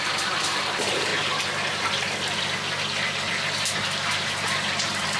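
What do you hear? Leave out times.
Steady rushing noise of a street-food wok station, with a few faint clicks over a low steady hum.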